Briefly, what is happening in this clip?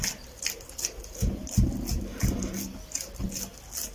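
A hand pressing and patting soft oiled dough flat on a wooden countertop.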